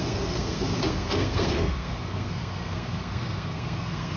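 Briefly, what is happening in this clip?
A train's double sliding doors closing: a sudden hiss as they start to move.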